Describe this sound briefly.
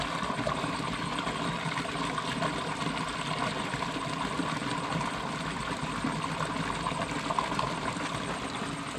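Rushing mountain stream: water pouring over rocks in a steady wash of noise.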